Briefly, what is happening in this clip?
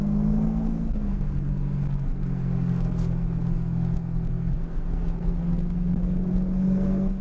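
Supercharged BMW M3's engine heard from inside the cabin, running steadily under way.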